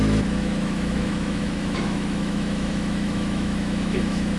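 Toyota Harrier (80 series) engine, just started, running through a freshly fitted Esprit quad-tip slide muffler. Its raised start-up idle falls and drops abruptly to a steady idle about half a second in. The engine is run so the new exhaust joints can be checked for leaks.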